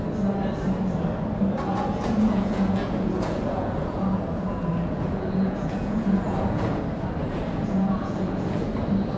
neoscenes: Central Station food court